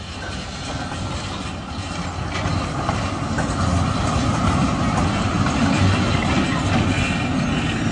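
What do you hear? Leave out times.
Road traffic close by: cars passing with a tram running along the street.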